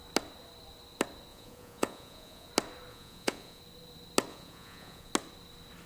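Seven sharp plastic taps of a pen tip on a pool automation controller's touchscreen keypad, spaced unevenly about a second apart: a six-digit MSP code keyed in and confirmed.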